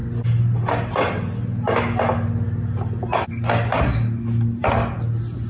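Wooden knocks and clacks, about nine at uneven intervals, as glued ambrosia maple end-grain strips are handled and set down onto steel pipe clamps. A steady low hum runs underneath.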